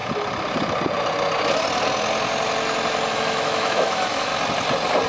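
Case 780B backhoe loader's diesel engine running steadily while the front loader bucket is raised over a debris pile and tipped.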